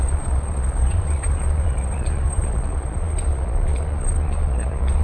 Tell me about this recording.
Walk in the park, Traffic noise is very noticeable Park, birds sound